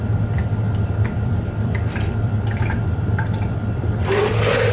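A man drinking from a large glass mug: faint swallowing and liquid sounds with small ticks, then a louder rush of breathy noise about four seconds in.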